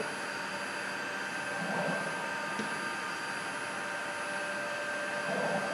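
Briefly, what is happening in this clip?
A CNC router running a cutting program: a steady high motor whine from the spindle.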